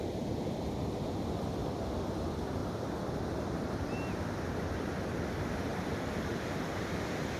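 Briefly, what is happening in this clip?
Ocean surf breaking and washing up a sandy beach.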